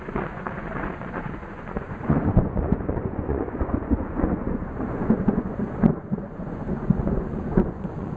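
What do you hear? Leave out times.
Thunder rolling.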